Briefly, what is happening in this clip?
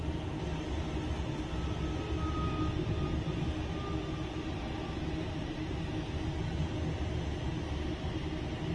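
Tucson streetcar running, heard from inside the car.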